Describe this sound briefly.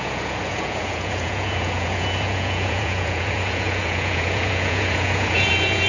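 Traffic driving through a flooded street: motor vehicle engines running under a steady wash of noise.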